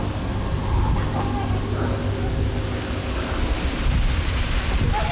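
Steady rushing hiss of water pouring from a swimming pool's row of waterfall spouts into the pool, growing louder toward the end, over a low wind rumble on the microphone.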